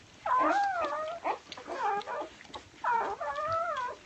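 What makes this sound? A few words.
puppy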